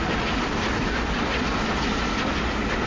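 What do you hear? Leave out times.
Railway carriages rolling across a metal arch bridge, their wheels clicking steadily over the rail joints, slowly fading as the train moves away.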